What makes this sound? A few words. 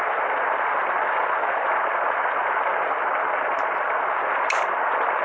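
room tone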